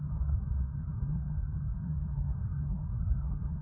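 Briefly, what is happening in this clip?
KiHa 66 diesel railcar heard from inside the cabin: its diesel engine runs with a steady low drone over a constant rumble.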